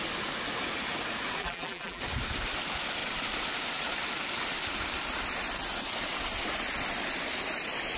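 Small waterfall streaming down a rock face: a steady rush of falling water.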